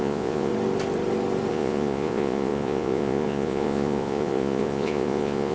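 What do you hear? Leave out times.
Homemade tornado vortex machine running: a steady electric-motor hum, with several droning tones, from its fans. The hum holds unchanged throughout.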